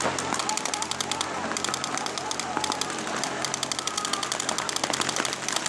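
Paintball markers firing rapid strings of shots: many sharp, overlapping pops a second, uneven in rhythm, with no break.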